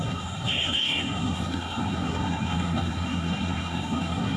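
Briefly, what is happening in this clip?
Eicher tipper truck's diesel engine running steadily while the hydraulic bed tips its load of soil.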